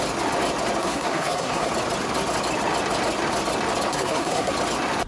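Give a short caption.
Truck engine idling with a fast, even clatter.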